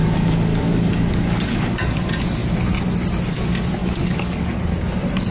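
A dog chewing and smacking on pieces of roast pork from a metal bowl: an irregular run of small clicks, one sharper about one and a half seconds in, over a steady low hum.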